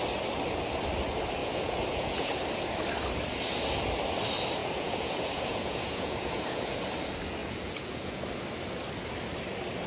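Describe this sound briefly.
Fast-flowing river water rushing steadily around a wading angler's legs, with wind rumbling on the microphone at times and a few faint ticks.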